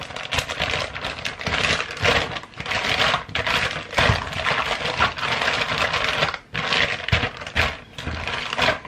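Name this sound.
plastic bag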